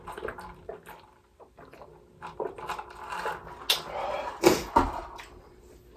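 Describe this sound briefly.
A person drinking from a plastic cup, with sips and swallows among scattered clicks and rustles.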